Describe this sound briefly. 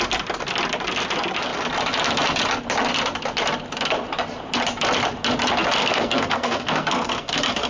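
Hailstorm: hailstones and heavy rain pelting down, a dense, continuous rattle of countless hailstone impacts over a steady rush of rain.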